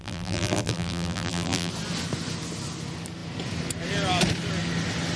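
A police patrol car's engine running with a steady low hum under a haze of road and outdoor noise, heard from inside the car.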